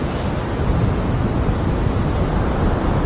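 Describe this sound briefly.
Gale-driven surf: waves crashing and rushing against a rock breakwater in a steady roar of water, with strong wind rumbling on the microphone.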